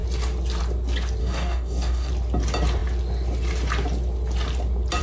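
Tuna salad being stirred in a glass bowl with a metal serving spoon: soft, wet squishing of the dressed chopped vegetables and chickpeas, with scattered light clicks of the spoon against the glass.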